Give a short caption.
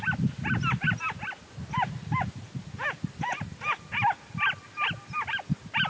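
A pack of hunting hounds (zagar) giving tongue on a hare's trail.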